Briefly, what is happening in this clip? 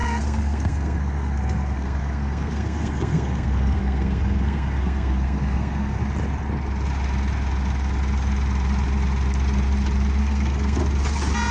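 Diesel engines of a Hyundai hydraulic excavator and a farm tractor running steadily at close range, a loud low drone, while the excavator digs and loads soil. Brief clatters come through a few times.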